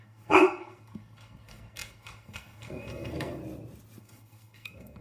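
Wooden rolling pin bashing down once on a block of hard, freezer-chilled quiche pastry with a sharp knock about half a second in, then rolling across it with a rumbling sound around the middle.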